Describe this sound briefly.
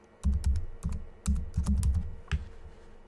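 Keystrokes on a computer keyboard as a keyword is typed in, in two bursts.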